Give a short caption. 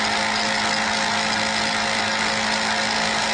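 Quad bike engine running steadily under way.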